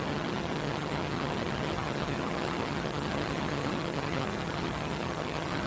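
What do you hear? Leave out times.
Waterfall rushing in a steady, even roar.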